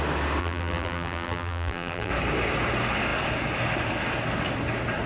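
Steady outdoor background noise with a strong low hum that stops abruptly about one and a half seconds in, leaving a fainter, even rumble with a few faint ticks.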